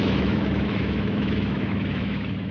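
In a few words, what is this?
airplane engine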